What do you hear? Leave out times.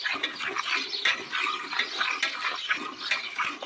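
Milk squirting from a cow's teats into a steel bucket during hand milking, in rhythmic hissing spurts.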